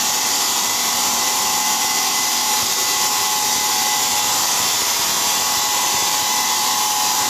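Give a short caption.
Belt-driven, water-cooled circular stone saw running: a steady whine with several held tones.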